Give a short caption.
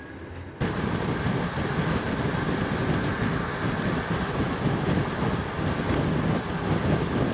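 Passenger train running on the rails: a steady rumble and rush of wheel and track noise.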